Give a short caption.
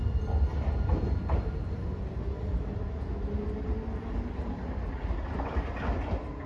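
Hiroden 3900-series three-section articulated tram pulling away from a stop: a heavy low rumble of wheels on rail.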